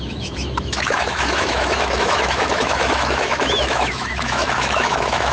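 A mud-caked toy cement mixer truck being swished and rinsed by hand in shallow muddy water: continuous splashing and sloshing starting about half a second in.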